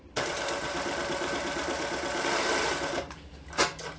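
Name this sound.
sewing machine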